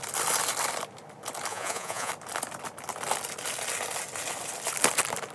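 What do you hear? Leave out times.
Plastic wrappers on squishy toys crinkling and rustling on and off as the packaged toys are picked up and set down.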